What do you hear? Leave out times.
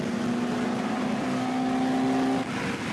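Turbocharged Mitsubishi Lancer Evolution VIII four-cylinder, heard from inside its cabin, accelerating hard on the highway.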